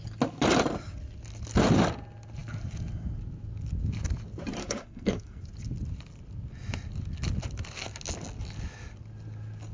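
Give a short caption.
Kitchen knife cutting through a head of green cabbage on a wooden cutting board: crisp crunching and tearing of the leaves, with a few sharp knocks of the blade and cabbage on the board.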